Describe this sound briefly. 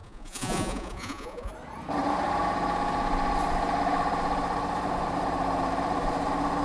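Two-speed elevator traction machine with a squirrel-cage motor running one trip.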